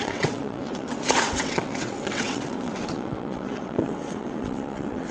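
Pages of a paperback picture book being turned and handled, with paper rustling and a few light clicks in the first couple of seconds, then softer rustling.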